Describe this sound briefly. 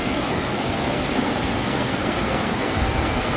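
Steady rushing of a fast river's white-water rapids.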